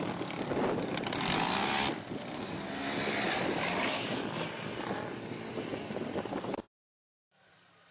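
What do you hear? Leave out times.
Loud, distorted sound of off-road vehicle engines running and revving, with the pitch rising and falling.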